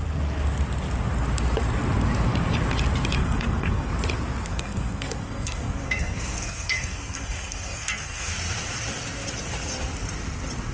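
Beaten egg frying in a pan with a steady sizzle, with a fork clicking and scraping against the pan as it stirs.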